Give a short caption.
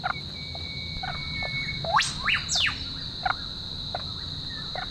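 Steady high-pitched insect drone.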